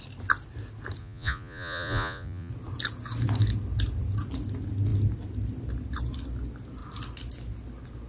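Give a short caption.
A person chewing barbecued chicken and rice, with many short, sharp mouth clicks and smacks throughout.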